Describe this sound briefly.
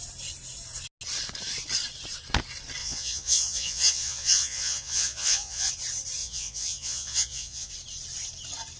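A hand scouring a metal kadai with gritty soil: quick rasping scrubbing strokes, one after another, growing louder after a short break.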